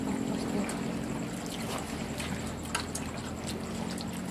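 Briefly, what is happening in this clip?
A steady low hum with a faint high whine, broken by scattered small clicks and taps.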